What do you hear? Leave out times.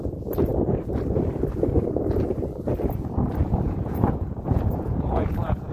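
Wind rumbling on a phone microphone and footsteps of a person walking.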